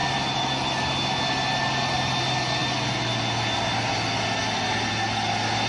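Mitsubishi Fuso tanker truck's diesel engine running steadily as the truck crawls through deep mud, with no revving.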